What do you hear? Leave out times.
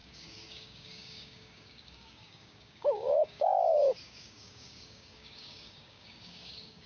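Spotted dove cooing.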